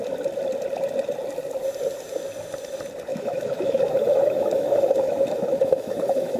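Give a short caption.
Underwater bubbling and muffled rushing from divers' scuba regulators as exhaled air bubbles up.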